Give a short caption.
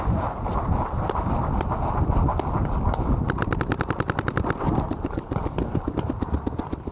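Paintball markers firing: scattered single shots.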